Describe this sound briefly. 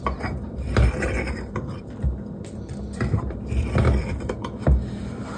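A spatula cutting and scraping through cornbread in a glass baking dish: scattered short clicks and scrapes against the glass over a faint steady hum.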